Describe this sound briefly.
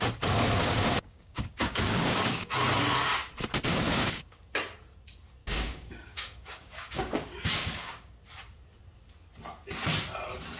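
Work noise from taking down a steel security screen door: long bursts of a cordless drill running, with knocks, clicks and rattles of the metal door and frame being handled in between.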